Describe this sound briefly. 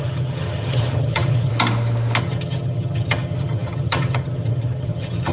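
Scattered metal clicks and clanks as the bolts of an underbody skid plate are undone and the plate section is let down.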